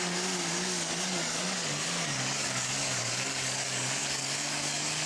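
Turbocharged diesel engine of a John Deere super farm pulling tractor running at full throttle while pulling a weight-transfer sled. Its note sags lower about two seconds in as the load builds and picks up again near the end.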